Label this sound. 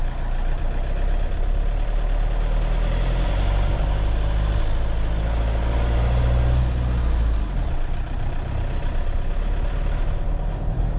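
vehicle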